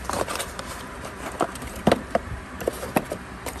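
Bubble wrap crinkling and rustling as a part is unwrapped by hand, in scattered light crackles and clicks.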